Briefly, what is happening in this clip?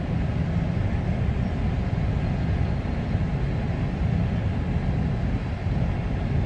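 Freight train of coal hopper cars rolling steadily past, a continuous low rumble heard from inside a car's cabin.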